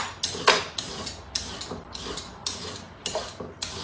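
Hand vegetable peeler scraping down a raw carrot: a quick run of short scraping strokes, about three a second.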